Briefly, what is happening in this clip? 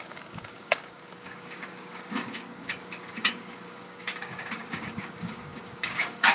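Nylon zip ties being pulled tight around solar cables against an aluminium mounting rail: scattered clicks and short ratcheting rasps.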